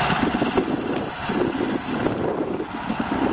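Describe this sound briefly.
Strong, gusty thunderstorm-outflow wind buffeting the microphone in uneven rushes.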